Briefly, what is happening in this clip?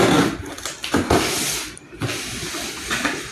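Scissors slitting packing tape on a cardboard box, with the scrape and rustle of the cardboard box being handled and turned on a table: irregular bursts of scraping and tearing.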